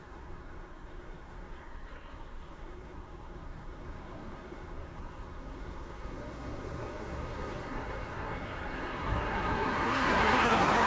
Soundscapes > Urban
AMBSubn Residential intersection with traffic, also dogs and doves, Nyborg, Denmark
Recorded 10:12 14/07/25 Facing the center of a 4-way intersection in a neighbourhood with brick houses. Cars and a noisy truck pass, but no people since it’s in the morning. A dog barks in the beginning. Collared and wood pigeons call, blue tits and blackbirds sing. Zoom H5 recorder, track length cut otherwise unedited.
Barking, Distant, Morning, Passing, Traffic